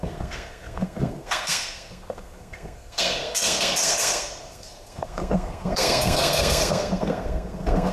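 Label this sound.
footsteps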